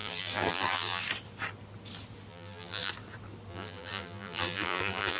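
Paper rustling and scraping as ruled notebook pages are turned and handled, in short irregular bursts, loudest near the end.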